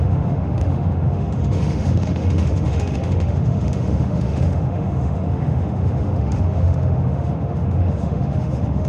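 Steady low engine and road rumble inside a moving vehicle travelling at road speed.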